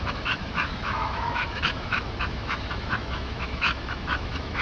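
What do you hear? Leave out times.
A dog panting in quick, regular breaths, with a couple of short whines.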